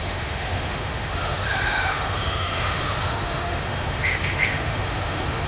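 A rooster crowing in the distance, one drawn-out call starting about a second in. A few short bird chirps follow near the end. Underneath runs a steady high insect drone and a low rumble.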